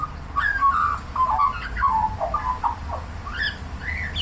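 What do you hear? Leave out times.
Australian magpie warbling.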